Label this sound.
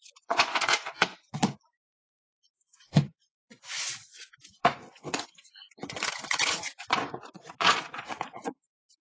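playing cards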